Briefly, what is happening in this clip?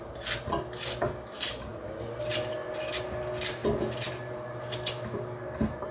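Kitchen knife cutting a raw carrot held in the hand, a short crisp click with each cut as small pieces drop into a stainless steel pot.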